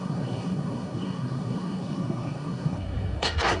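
Steady low room hum, then two or three sharp clicks near the end.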